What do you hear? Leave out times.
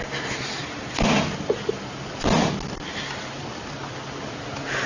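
Four sharp knocks.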